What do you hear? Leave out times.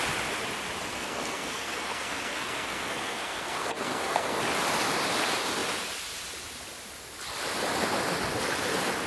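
Small surf breaking and washing up a sandy beach, swelling and ebbing, with wind buffeting the microphone.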